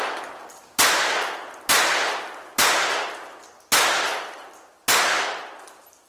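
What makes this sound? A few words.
pistol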